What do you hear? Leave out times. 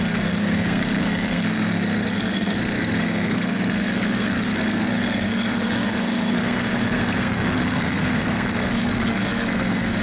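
TBS Discovery quadcopter's brushless motors and propellers, heard from on board as a loud, steady hum.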